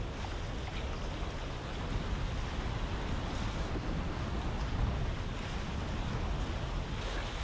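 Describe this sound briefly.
Wind buffeting the boat-mounted camera microphone over water rushing and splashing past the hulls of a Tornado catamaran sailing fast in strong wind.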